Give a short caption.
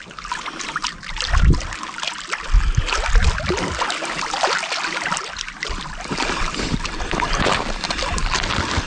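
Small waves lapping and splashing against a rocky shoreline, with wind buffeting the microphone in low thumps.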